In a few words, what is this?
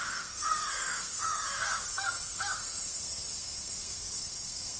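crow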